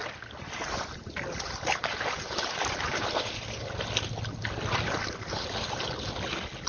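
Wind buffeting the microphone in a low, steady rumble, over water sloshing around legs wading through shallow sea. The rumble grows heavier about halfway through.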